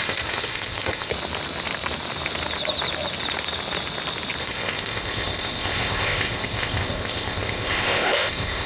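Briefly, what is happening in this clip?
Wood fire crackling in a fire pit, with many irregular sharp pops scattered over a steady hiss.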